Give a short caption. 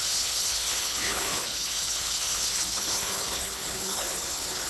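Handheld electric grinder running against the cut edge of a sheet-metal hood opening: a steady abrasive grinding over a motor whine that shifts in pitch as the pressure changes, with a couple of brief lulls. It is smoothing the sharp cut edge.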